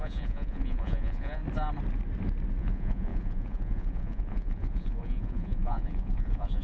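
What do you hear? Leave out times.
Steady engine and road noise inside a small car driving on a city road, with a voice heard on and off over it.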